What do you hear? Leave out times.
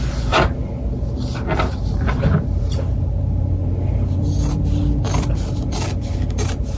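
Small scissors snipping through folded layers of fabric.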